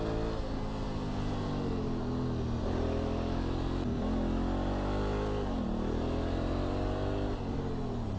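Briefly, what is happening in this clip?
Motorcycle engine running while being ridden.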